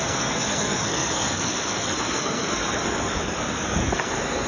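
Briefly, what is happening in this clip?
Waterfall pouring down a sea cliff onto a beach: a steady rushing of water.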